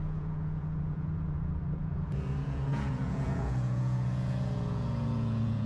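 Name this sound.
car engine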